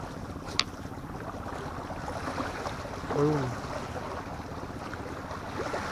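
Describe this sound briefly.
Steady wash of small sea waves against shore rocks, with wind on the microphone.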